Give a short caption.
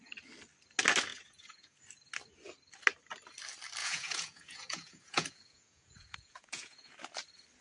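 Dry wood cracking and snapping.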